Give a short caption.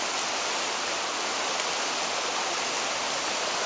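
Shallow stream running over rocks: a steady, even rush of water, with a couple of faint knocks.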